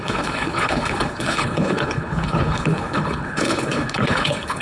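Small, irregular clicks and knocks of hands stirring strawberries and blueberries in a plastic colander basket inside a bowl, the berries and fingers tapping against the plastic.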